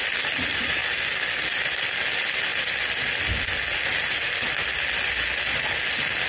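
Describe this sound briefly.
Meat frying in a stainless steel pan.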